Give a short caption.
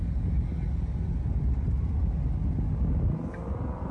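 Road traffic noise: a steady low rumble of passing cars, with faint, indistinct voices now and then.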